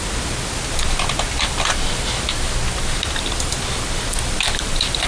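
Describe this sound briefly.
Computer keyboard keystrokes and mouse clicks, faint and sharp, in two short clusters.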